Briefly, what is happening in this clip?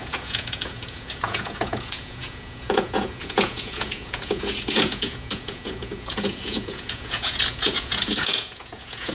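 Flathead screwdriver loosening metal hose clamps on an air intake pipe: a run of small, irregular metallic clicks and ticks.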